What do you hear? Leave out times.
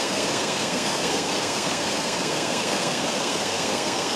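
Fast stream water rushing and splashing over a large rock, a loud, steady rush.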